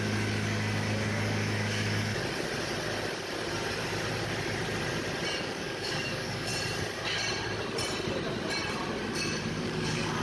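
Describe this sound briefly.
Ashok Leyland 20 kVA diesel generator set running at a steady speed.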